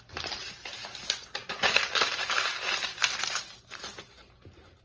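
A sandwich wrapper being crumpled up by hand: a dense run of crinkling and crackling that is loudest in the middle and dies away near the end.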